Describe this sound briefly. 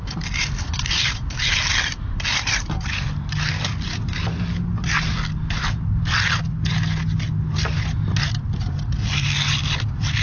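Small hand trowel scraping and smoothing wet concrete along the base of a wooden fence in many short, quick strokes, the blade grating on the gritty mix.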